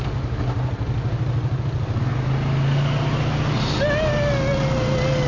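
Polaris ATV engine running steadily, getting louder about two seconds in, as the quad wades through shallow muddy stream water. A long, slowly falling tone comes in about four seconds in.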